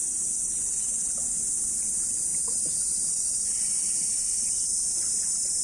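Steady high-pitched drone of an insect chorus, with a few faint ticks beneath it.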